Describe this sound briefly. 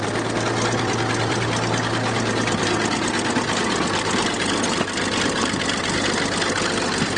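Bulldozer's diesel engine running steadily with a low hum, with a few brief sharp knocks over it.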